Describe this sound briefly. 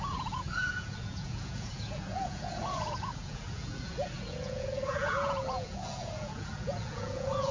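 Spotted dove cooing.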